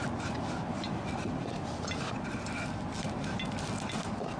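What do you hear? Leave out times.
Wooden rolling pin rolling out a round of bread dough on a floured wooden board: soft rubbing with scattered light wooden knocks and clicks over a steady background hiss.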